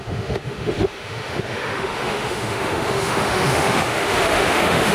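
Surf breaking and washing up a sandy beach, the noise of the wave swelling over several seconds to its loudest near the end. Wind buffets the microphone at the start.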